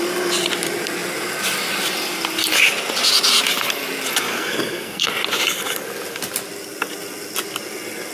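Scraping, rubbing and clicking handling noise from a camera being lifted and swung to a new position, with the loudest clicks about two and a half and four and a half seconds in. A faint steady electric hum from the model railway lies underneath.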